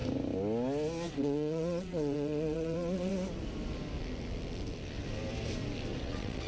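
2016 Husqvarna TE 125's two-stroke engine under hard acceleration, its pitch rising through the gears with short drops at each shift, then running lower and steadier on a lighter throttle from about halfway.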